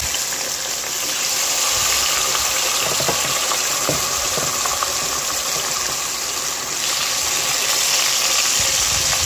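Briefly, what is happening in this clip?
Marinated pork tocino slices frying in hot oil in a nonstick pan.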